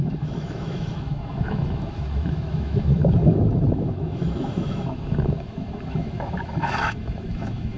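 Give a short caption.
Scuba diver breathing through a regulator underwater.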